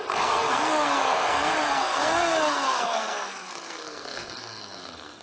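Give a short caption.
Handheld electric drill running and boring into tyre rubber. Its motor pitch dips and rises as the load changes.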